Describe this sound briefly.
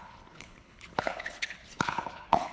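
Pickleball play on an outdoor hard court: repeated sharp pops of paddles striking the plastic ball and the ball bouncing on the court, at irregular intervals, with players' footsteps and indistinct voices.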